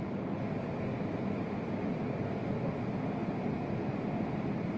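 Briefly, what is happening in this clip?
Steady running noise of a Tohoku Shinkansen train heard from inside the passenger car: an even rumble and rush of the wheels on the rails.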